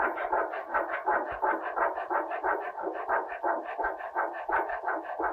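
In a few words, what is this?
woodworking hand tool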